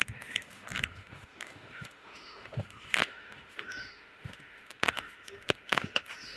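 Footsteps of people climbing concrete stairs: irregular short taps and scuffs of shoes on the steps.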